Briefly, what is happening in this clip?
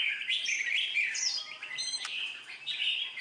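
Caged red-whiskered bulbuls singing: repeated bursts of quick chirping phrases with short falling whistles, broken by a couple of brief pauses.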